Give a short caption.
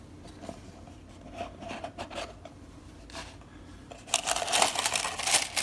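Gift box being opened: a few faint taps and handling noises.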